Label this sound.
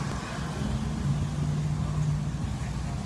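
tractor engine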